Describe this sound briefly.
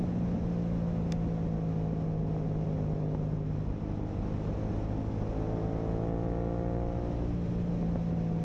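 Yamaha YZF-R7's 689 cc parallel-twin engine through an Akrapovic full carbon racing exhaust, revving under acceleration. Its pitch climbs and drops back several times as the gears change.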